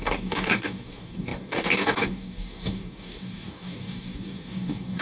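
Microfiber cloth being rubbed over a ceramic bathroom sink: a few short wiping swishes, the longest about one and a half seconds in, over a steady low hum.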